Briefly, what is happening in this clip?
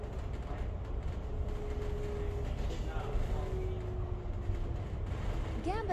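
Alexander Dennis Enviro500 double-deck bus driving, heard inside the cabin.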